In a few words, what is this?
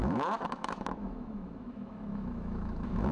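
car exhaust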